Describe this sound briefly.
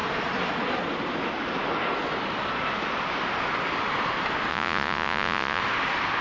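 Steady jet aircraft noise at an airport, an even rush of sound with faint thin whining tones here and there.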